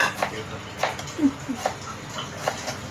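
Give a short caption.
Kitchen knife slicing tomatoes on a plastic cutting board, the blade knocking the board in irregular taps and short runs, over a steady background hiss.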